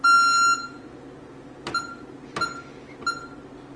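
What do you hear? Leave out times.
Honeywell Vista 20P security system sounding a fire alarm after its smoke detector was tripped with test aerosol.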